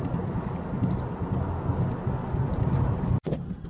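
Low, steady rumble of road and engine noise inside a moving car. It drops out sharply for an instant about three seconds in, then carries on somewhat quieter.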